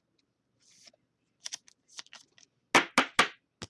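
Baseball trading cards handled by hand on a tabletop: scattered light clicks and rustles, then a quick run of four sharp card snaps about three seconds in, with a few softer ones after.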